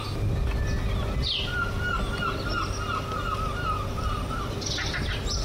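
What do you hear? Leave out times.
Seagulls calling.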